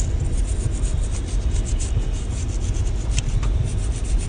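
Toothbrush scrubbing crusted corrosion off a wet car battery terminal: quick back-and-forth bristle rubbing over a low steady rumble.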